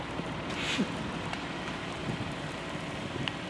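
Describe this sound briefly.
Burning car being hit with a fire hose: a steady engine running under a rushing hiss of water and flames, with a few sharp pops.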